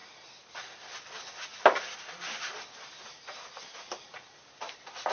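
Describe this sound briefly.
A paintbrush dabbing and working catalysed resin onto the fibreglass inside of a car's front bumper, with irregular light taps and scrapes.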